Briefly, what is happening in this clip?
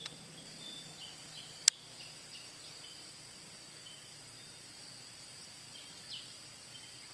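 Outdoor ambience of insects: a steady high-pitched drone, with clusters of short chirps coming and going.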